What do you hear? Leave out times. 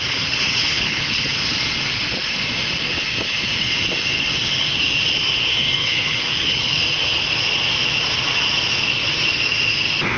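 B-1B Lancer's four General Electric F101 turbofan jet engines running as the bomber rolls along the runway.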